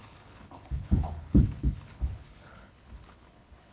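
Marker pen writing on a whiteboard: faint short squeaky strokes, with a few soft low knocks in the middle.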